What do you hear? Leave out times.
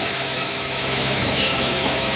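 Steady factory-floor machinery noise: a loud hiss with a steady hum, broken by scattered short metallic clicks and knocks as a part is handled and clamped in a steel gauge fixture.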